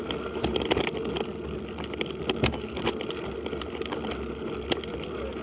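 Mountain bike riding along a dirt track: a steady noise of wind on the microphone and tyres on the ground, with scattered sharp clicks and rattles.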